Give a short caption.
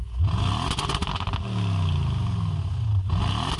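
Audi S6 C7's twin-turbo 4.0 TFSI V8 through an MG Motorsport exhaust, revved over and over.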